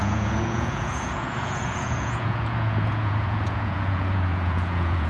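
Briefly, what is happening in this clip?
2006 Lotus Elise S/C's supercharged four-cylinder engine running with a steady low note as the car drives slowly closer.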